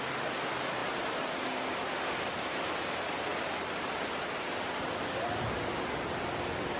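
Water cascading down the rockwork of a man-made volcano, a steady loud rush with no breaks.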